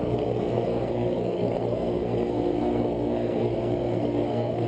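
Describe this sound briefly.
Paramotor engine and propeller running steadily in flight, a loud, even drone.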